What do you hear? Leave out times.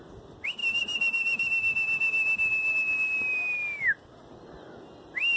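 A person whistling to a flock of flying pigeons: a string of long, loud whistles. Each opens with a quick rise and a short warble, holds nearly one pitch.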